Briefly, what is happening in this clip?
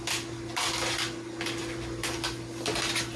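Batteries being handled and snapped into a small plastic battery holder: a handful of irregular sharp clicks and rattles.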